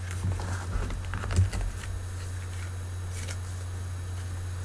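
Steady low electrical hum with scattered light rustles and clicks of trading cards being handled and set aside.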